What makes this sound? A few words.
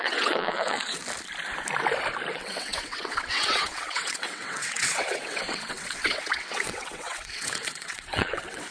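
kayak paddle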